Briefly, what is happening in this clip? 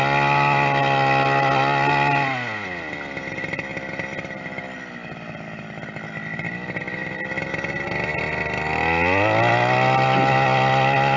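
Backpack brush cutter's small engine running at high revs while its blade attachment cuts a trench in the soil.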